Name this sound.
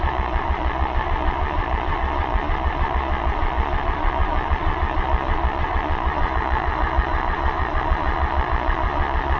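engine cranking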